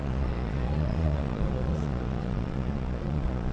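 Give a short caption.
City road traffic: a steady low rumble of passing cars.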